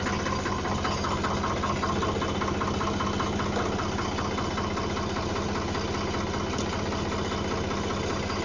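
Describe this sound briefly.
1975 Ford 550 backhoe's diesel engine idling steadily.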